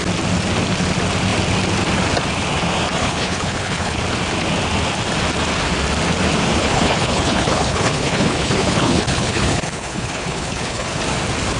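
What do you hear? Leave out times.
Heavy rain and hail pouring down, a steady hiss.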